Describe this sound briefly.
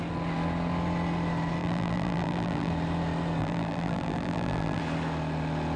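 ATV engine running steadily as the quad rides along a dirt trail, its note shifting up and down a few times as the throttle changes.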